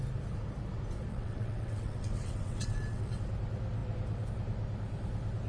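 Steady low mechanical hum, with a few faint light metallic clicks about halfway through as a piston ring is pushed down inside a cylinder liner to check its end gap.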